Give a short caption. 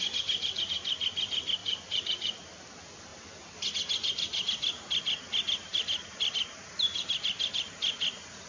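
Collared kingfisher calling.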